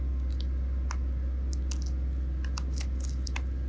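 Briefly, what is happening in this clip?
Eurasian tree sparrows pecking and cracking seed in plastic trays: an irregular run of sharp taps and crunches from beaks on the seed and tray, over a steady low hum.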